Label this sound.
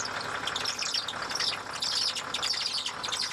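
bus engine belt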